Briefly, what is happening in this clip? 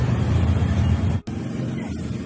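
Motor scooter engines running as they ride past close by through a flooded street, with voices chattering in the background.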